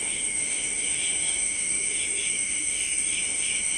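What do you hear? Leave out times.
Night insects chirping: a steady high trill with a rhythmic pulsing chirp under it, typical of crickets.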